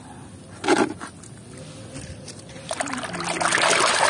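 A few light knocks of plastic toys being handled, then from about three seconds in a hand splashing and sloshing a plastic toy in muddy water, growing louder.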